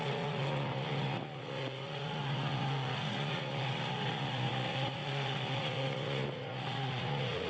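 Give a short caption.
Small boat's outboard motor running at a steady high speed.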